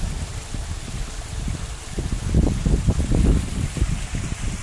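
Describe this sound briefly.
Wind gusting over the microphone in uneven surges, over a small stream trickling down the rocks.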